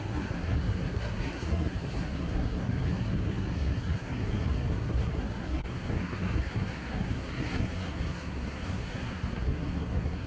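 Wind buffeting the microphone in uneven gusts, over the wash of choppy sea water.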